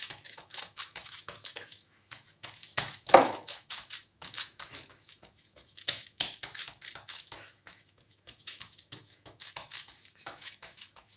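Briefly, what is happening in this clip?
Baking paper crinkling and rustling under hands pressing and stretching a sheet of dough flat, in many small irregular crackles.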